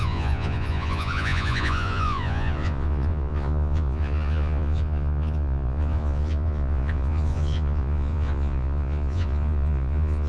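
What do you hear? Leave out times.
Steady low rumble of the sportfishing boat under way, its engine drone mixed with wind on the microphone.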